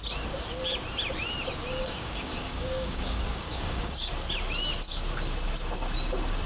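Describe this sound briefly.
Small birds chirping and twittering, faint.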